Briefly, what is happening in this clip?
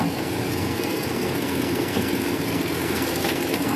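Heavy diesel engines running steadily: the excavator working and the truck idling. A few short knocks come as the excavator bucket tips iron ore into the steel trailer.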